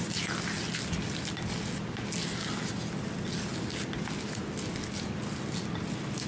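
Silicone spatula folding and pressing thick chocolate cookie dough in a glass bowl: soft squishing with many small sticky clicks and taps, irregularly spaced, over a steady low hum.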